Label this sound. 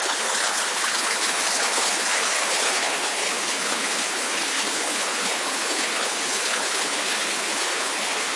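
stream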